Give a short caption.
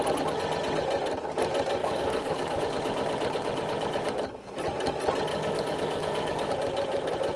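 Janome Continental M8 sewing machine stitching fast in free-motion quilting under its Accurate Stitch Regulator, which sets the stitch speed by how fast the fabric is moved.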